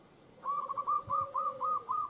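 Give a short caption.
Zebra dove (perkutut) cooing.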